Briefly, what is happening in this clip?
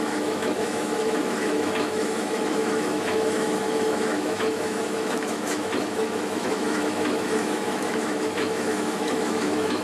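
Metal shaper running and cutting a metal plate held in a vise.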